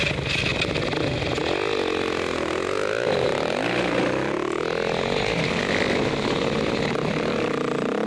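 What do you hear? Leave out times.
Dirt bike engine heard from on board, revving up and down over and over as the rider accelerates, shifts and backs off along a rough trail.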